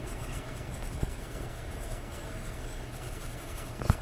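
Fine-nib fountain pen scratching across ruled notebook paper as it writes a line of letters. A single sharp tap comes about four seconds in.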